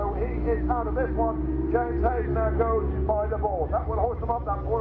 BSB 1998 ... Superbikes ... Race 2 ... commentary ... one point stereo mic to minidisk ... date correct ... time optional ...
England, UK, 6 September 1998, 15:30